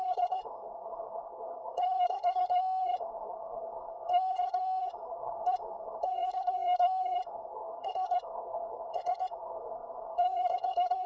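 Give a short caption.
Morse code sent by hand on a sideswiper key, heard as the Icom transceiver's steady sidetone switched on and off in dots, dashes and characters. Between the characters the receiver's band hiss fills the gaps.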